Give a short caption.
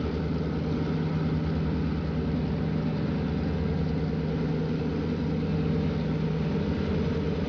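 EMD F7 diesel locomotives at the head of a passenger train.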